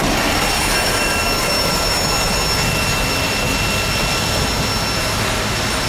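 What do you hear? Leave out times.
Loaded coal hopper cars of a freight train rolling past close by: a steady rail rumble with rapid clicks and clacks as the wheels cross rail joints.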